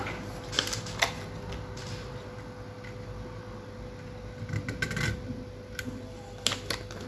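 Scattered small clicks and taps of fingers handling a laptop keyboard's flat ribbon cable and its plastic motherboard connector while the cable is reconnected, over a faint steady hum.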